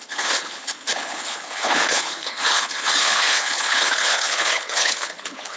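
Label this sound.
crinkling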